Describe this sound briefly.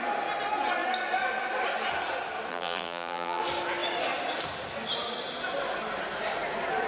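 Echoing indoor basketball game sound: a steady hubbub of voices in a large gym, with a basketball bouncing on the hardwood court and scattered short, sharp knocks.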